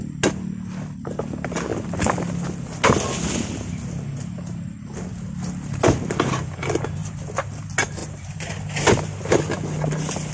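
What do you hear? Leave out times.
Oil palm harvesting chisel (dodos) on a long pole striking and cutting into the base of an oil palm's fronds and fruit-bunch stalks: about half a dozen sharp knocks at irregular intervals.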